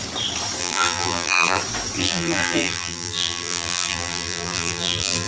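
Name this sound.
wok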